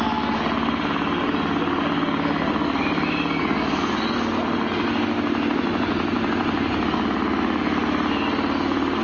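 Steady engine-like motor noise with a rapid pulse, loud and unbroken.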